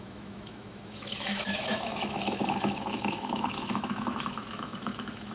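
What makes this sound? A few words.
pouring coffee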